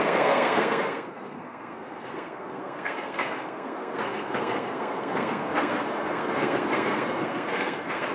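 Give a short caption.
Suburban electric passenger train passing at speed.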